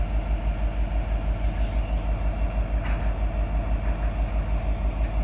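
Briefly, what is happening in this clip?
EMD SD70M-2 diesel locomotive running steadily: a deep, fast-pulsing engine rumble with a steady whine over it and a few faint clicks.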